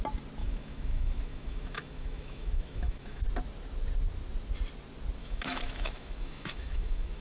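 Scattered wooden knocks and clatters as short nailed boards and a spirit level are set down on and lifted off sawn wooden post tops, with a quick cluster of sharper knocks about five seconds in. A faint steady high tone runs underneath.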